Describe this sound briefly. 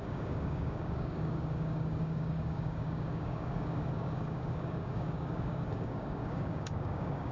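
1979 Ford Thunderbird's V8 and tyre and road noise at highway cruising speed, heard from inside the cabin: a steady low drone.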